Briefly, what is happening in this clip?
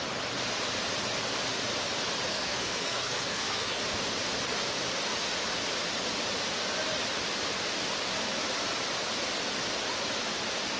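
Steady hiss of rain falling over a forest.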